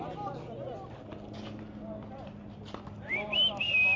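Distant voices of players and onlookers calling out across an outdoor court, with a steady low hum underneath. A louder, high-pitched call comes near the end.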